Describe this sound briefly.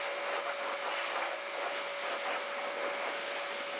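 Pressure washer running steadily, its spray gun jetting water over an engine bay to rinse off the degreaser: a constant motor hum under the hiss of the spray.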